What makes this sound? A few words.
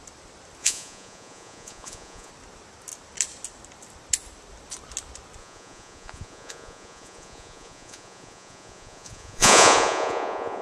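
gunshot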